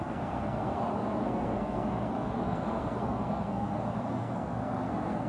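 Steady low rumbling background noise, even throughout, with no bird calls.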